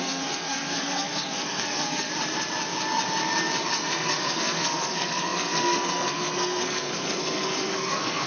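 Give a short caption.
Kaman K-MAX intermeshing-rotor helicopter starting up.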